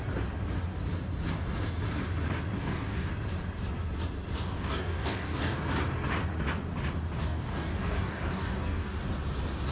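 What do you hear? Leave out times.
Freight cars of a manifest train rolling past close by: a steady heavy rumble of steel wheels on rail, with runs of clacking as the wheels cross rail joints.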